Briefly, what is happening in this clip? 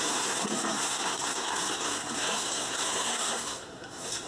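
Gift wrapping and a gift bag rustling and crinkling as presents are handled and unwrapped, with scattered small crackles.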